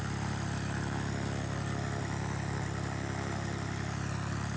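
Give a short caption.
Light aircraft's piston engine and propeller running just after start.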